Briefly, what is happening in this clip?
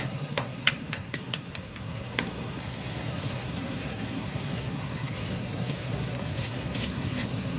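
Ghee sizzling and frying under an uttapam on a hot tawa, steady throughout, over a low steady hum.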